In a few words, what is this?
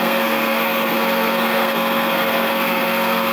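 electrical hum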